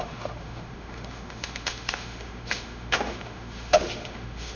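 Scattered light knocks and clinks of bottles and utensils being handled on a kitchen counter, a few irregular taps about a second or so apart, over a low steady hum.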